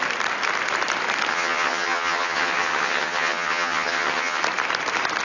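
Large audience clapping, sustained and steady applause with a dense patter of many hands, echoing in a stone church nave.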